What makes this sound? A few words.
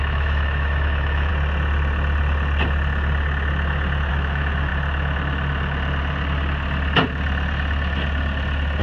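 skid steer engine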